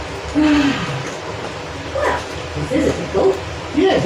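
Short wordless vocal sounds from a person: one falling "ooh"-like hum about half a second in, then a few brief broken sounds in the second half.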